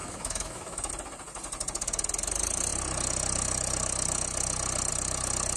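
Mahindra 575 DI tractor's four-cylinder diesel engine labouring under heavy load as it pulls a loaded brick trolley stuck in sand. It grows louder about one and a half seconds in and holds a loud, steady, rapidly pulsing pull as the tractor strains hard enough to rear its front wheels off the ground.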